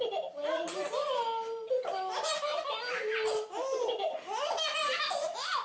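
Baby laughing in a long, nearly unbroken run of high-pitched peals.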